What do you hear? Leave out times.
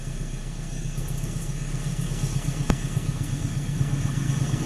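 KAI CC206 diesel-electric locomotive approaching with a low engine drone that grows steadily louder.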